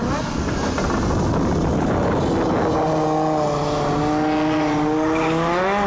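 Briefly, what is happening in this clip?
Audi Sport Quattro E2 rally car's turbocharged five-cylinder engine driven hard, its note climbing in pitch under acceleration and dropping sharply at each gear change, over and over.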